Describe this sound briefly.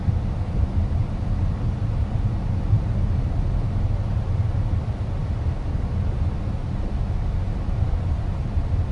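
Steady road and tyre rumble inside the cabin of a moving Chrysler Pacifica minivan, swelling slightly a couple of times.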